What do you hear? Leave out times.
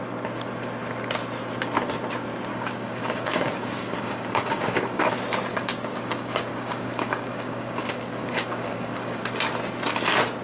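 Paper and packaging being handled: light rustling and crinkling made up of many small irregular clicks, as a folded note is taken out and opened.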